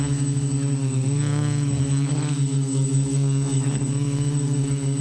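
Quadcopter's electric motors and propellers in flight: a loud, steady buzz whose pitch wavers slightly as the motors adjust, with a thin, steady high whine above it.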